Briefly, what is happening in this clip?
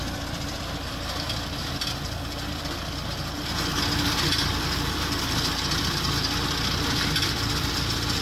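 Tractor diesel engine running steadily while the front-mounted reaper binder cuts and ties wheat.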